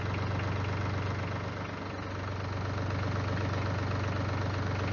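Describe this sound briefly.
Bad Boy 4035h compact diesel tractor engine running steadily, driving a PTO stump grinder.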